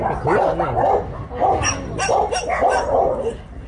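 Shelter dogs barking, a quick run of about a dozen barks that eases off near the end.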